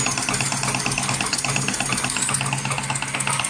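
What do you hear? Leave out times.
1919 Märklin 4135 toy steam engine running under load, driving small Märklin workshop models through string belts and pulleys: a rapid, even mechanical clatter with a steady low hum and a thin high whine that wavers. The piston is unoiled, so the engine runs below its proper speed.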